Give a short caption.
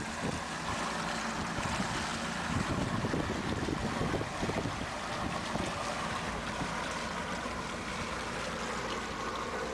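Outboard motor running steadily as the small boat moves along, with wind buffeting the microphone.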